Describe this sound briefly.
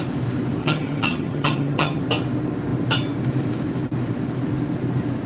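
Metal spatula scraping and clacking against a wok while mung bean sprouts and Chinese chives stir-fry with a steady sizzle.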